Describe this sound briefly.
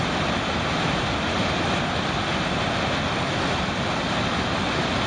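Floodwater of the swollen Credit River pouring over a waterfall.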